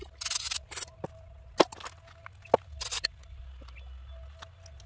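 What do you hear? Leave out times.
Hand tools working on a minivan's front brake hardware: scattered metallic clicks and clinks of a wrench on the caliper and brake hose fittings.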